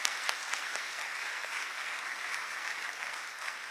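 Audience applause, a steady clatter of many hands clapping, with loud single claps close to the microphone, about four a second, that die away in the first second.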